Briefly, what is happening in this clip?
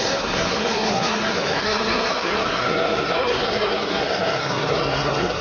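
Escorts tandem road roller's engine running steadily: a low hum under a rough, noisy wash.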